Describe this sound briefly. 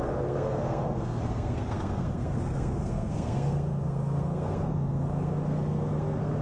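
Dirt-track limited modified race car's engine heard from inside the car, running hard, its pitch climbing and falling repeatedly as the throttle is worked through the laps.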